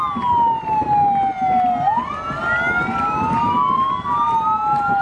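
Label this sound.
siren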